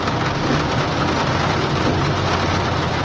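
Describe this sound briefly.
Hard rain hitting a car, heard from inside the cabin as a dense, steady hiss, with a steady low rumble from the moving car underneath.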